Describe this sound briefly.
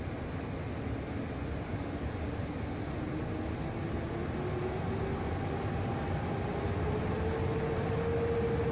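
Electric trains in an underground station.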